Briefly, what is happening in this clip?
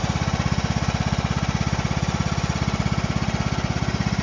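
John Deere LA125 riding lawn mower's engine running steadily while the mower stands still.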